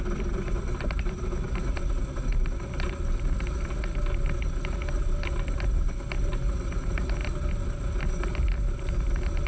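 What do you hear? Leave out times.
A go-kart running over asphalt, heard from a camera mounted low on it. A steady low rumble of wind buffeting and engine, with scattered short clicks and no clear engine pitch.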